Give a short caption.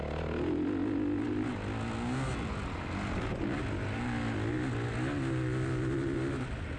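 Motocross dirt bikes racing, engines revving hard, their pitch climbing and dropping back again and again.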